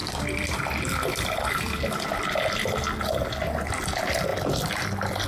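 Strained chicken-stock broth poured from a glass bowl into a stainless steel saucepan: a continuous splashing stream of liquid hitting the metal pan.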